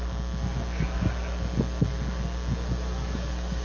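Steady low electrical hum on the recording, with scattered soft low knocks and thumps, the loudest about two seconds in.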